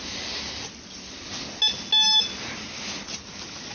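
Teknetics Eurotek Pro metal detector signalling a metal target under its coil: a short beep, then a slightly longer one just after. Faint rustling underneath.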